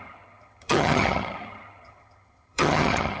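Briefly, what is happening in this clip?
Compensated 9mm pistol firing 124-grain rounds on an indoor range.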